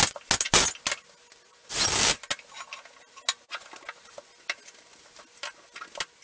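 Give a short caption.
Work on a pine bench frame.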